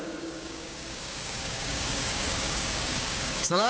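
Steady hiss of recording noise with no clear pitch, swelling gradually louder through a pause in speech; a man's voice comes back near the end.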